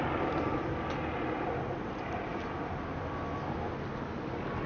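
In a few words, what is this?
traffic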